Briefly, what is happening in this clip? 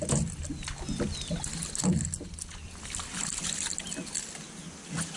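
Water slapping and lapping against the hull of a small boat.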